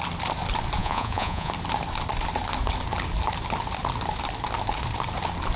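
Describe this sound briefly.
Many horses' hooves clip-clopping on a wet paved street as a group of riders moves along at a walk: a dense, irregular clatter of hoofbeats.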